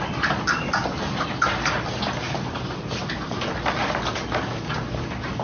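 Sheepadoodle puppies scuffling around and over their mother, with scattered light clicks and ticks throughout and a few short, faint puppy squeaks in the first half.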